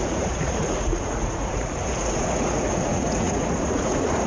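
Small sea swells washing against jetty rocks: a steady, even wash with a thin steady high hiss over it.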